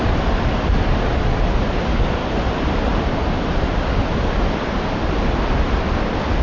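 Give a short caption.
Steady wash of small surf on a sandy beach, mixed with wind rumbling in gusts on fur-covered microphones.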